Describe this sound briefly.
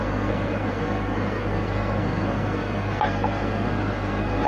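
Steady low background hum while thick condensed milk is poured from a pan into a ceramic bowl, the pour itself nearly silent.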